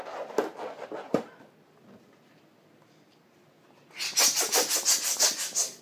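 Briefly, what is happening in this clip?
Inflated 6-inch latex balloons rubbing against each other and against the hands as they are handled and twisted together.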